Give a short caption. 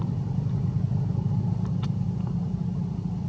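A motor running steadily, heard as a low rumble, with a few faint clicks over it.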